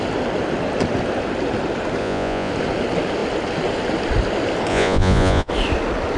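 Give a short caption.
Shallow, rocky creek flowing steadily over stones and riffles.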